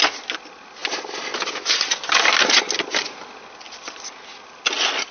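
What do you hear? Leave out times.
Handling noises from a small screwdriver and a plastic dashboard part of a scale model car kit being put down on a cutting mat.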